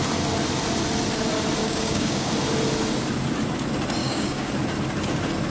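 Flexible drinking-straw making machine running at production speed: a steady, dense mechanical clatter. A faint steady tone in it stops about halfway through.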